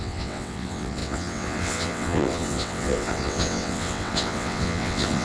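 Steam locomotive hauling carriages slowly along the track: a steady low rumble with occasional sharp clicks.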